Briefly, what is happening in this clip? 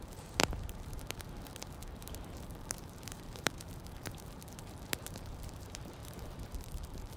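Small campfire of split kindling crackling.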